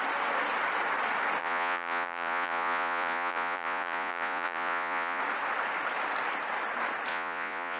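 Large audience applauding, a dense steady clatter of many hands that slowly eases off near the end.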